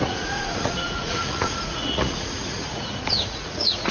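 Steady outdoor hiss with a few soft knocks of footsteps on a stone path. From about three seconds in, a run of short, high, falling peeps starts, typical of chicks, repeating about twice a second.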